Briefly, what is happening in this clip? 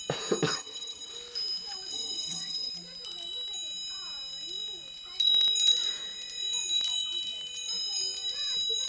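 A hanging dolphin wind chime tinkling and ringing as a kitten bats at it, its clear high tones carrying on and overlapping.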